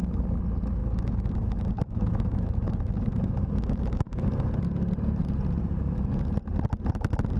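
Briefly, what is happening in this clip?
Motorcycle engine running steadily on the move over a gravel road, its note shifting a little with the throttle, with wind rushing over the microphone.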